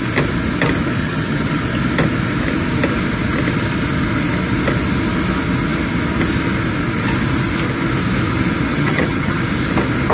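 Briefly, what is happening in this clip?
Steady hum of a kitchen exhaust fan over onions, garlic and green chilies cooking gently in oil in a pan, with a spoon clicking against the pan a handful of times as it is stirred.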